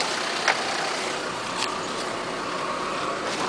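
An off-road 4x4 driving slowly over a rough grassy track. The engine runs steadily under a haze of body and track noise, with one sharp knock about half a second in and a few lighter clicks.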